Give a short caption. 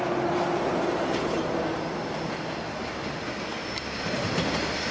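JR West etSETOra sightseeing train, a KiHa 47 diesel railcar, approaching and passing close by.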